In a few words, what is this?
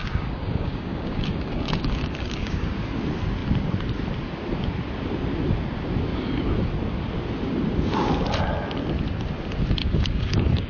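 wind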